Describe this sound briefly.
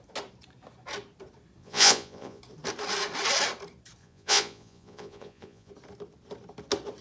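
A metal threaded rod being pushed through a row of 3D-printed PLA frames. Its threads scrape and click against the plastic.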